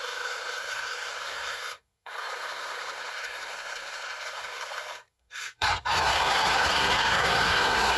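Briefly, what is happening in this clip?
Electric drive motors and plastic gearboxes of a HengLong 1:16 M26 Pershing RC tank whirring as it drives on a wooden bench, with the tracks rattling. It starts and stops in a string of short bursts.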